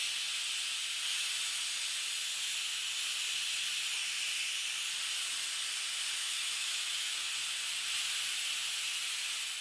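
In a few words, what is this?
pressure cooker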